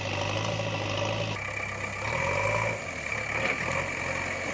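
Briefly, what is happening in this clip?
A machine running steadily, engine-like, with a constant high whine over a low chugging.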